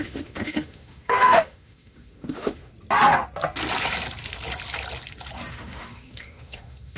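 Water from a hand pump pouring and splashing into stainless steel plates and bowls as they are rinsed. There are two short, loud splashes about one and two and a half seconds in, then a steady pour that cuts off shortly before the end.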